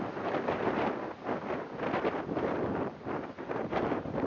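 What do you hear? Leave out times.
Sea surf washing in on a rocky shore, with wind buffeting the microphone.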